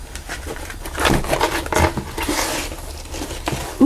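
Packaging being handled, crinkled and torn open by hand to unwrap an item, with a sharp crack about a second and a quarter in and a stretch of higher tearing rustle about halfway through.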